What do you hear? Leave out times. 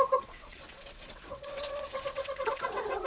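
A flock of hens clucking and calling.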